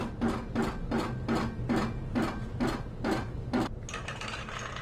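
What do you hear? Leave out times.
King Quilter II longarm quilting machine sewing a long basting stitch.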